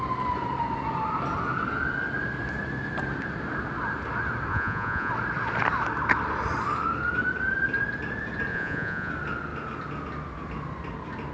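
Emergency vehicle siren in a slow wail, rising and falling in pitch over several seconds at a time, with a tangle of overlapping tones in the middle. A container freight train rumbles past underneath.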